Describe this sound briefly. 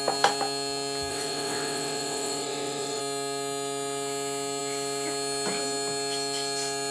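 Small battery-powered water pump of a toy kitchen sink humming steadily while it runs. Now and then there is a light knock of plastic toy dishes.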